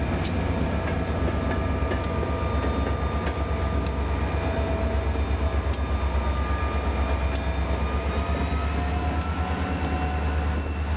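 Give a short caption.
Coal train hopper cars rolling past, wheels clicking over rail joints.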